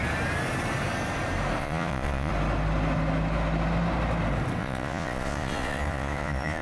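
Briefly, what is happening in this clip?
Street traffic passing.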